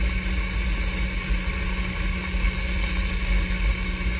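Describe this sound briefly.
Motorboat engine running steadily at towing speed, under a constant rush of water spray and wind, with no changes in pitch.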